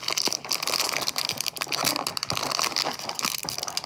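Foil wrapper of a Pokémon card booster pack crinkling and tearing as it is opened by hand: a steady run of crackly rustles.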